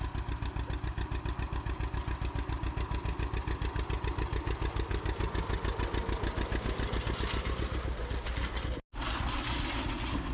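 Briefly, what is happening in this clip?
Old tractor engine running with an even, rapid pulsing beat as it pulls a hay rake.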